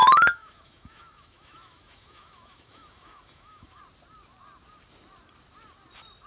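A brief loud rising tone at the very start, followed by faint, evenly repeated bird calls about twice a second.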